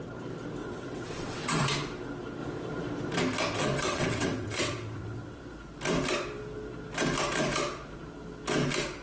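Pull-chain switches on a Hampton Bay Metarie II ceiling fan clicking as the chains are pulled, in several clusters of sharp clicks with chain rattle, over the fan's steady running hum.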